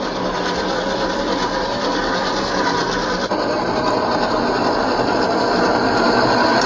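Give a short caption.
The 540 45T brushed electric motor and gear drivetrain of a 1/10-scale Axial SCX10 II RC crawler whining as it drives, the pitch wavering up and down with the throttle and the sound growing louder over time.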